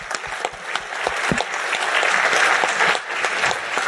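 Audience applauding at the close of a talk: scattered separate claps that build into full, steady applause by about two seconds in.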